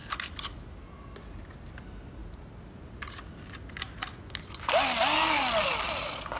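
Small 9.6 V cordless drill motor tested after a few light clicks of handling. It runs twice, about two seconds each time, with a whine that rises and falls in pitch. Forward and reverse both work.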